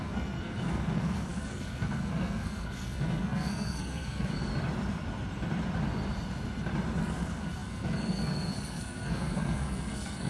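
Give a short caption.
Long container freight train rolling past: a steady rumble and clatter of the wagons' wheels on the rails.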